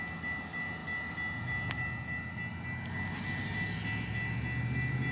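Diesel locomotive engines of an approaching train, a low hum that rises slowly in pitch and grows louder near the end, with a steady high-pitched tone over it.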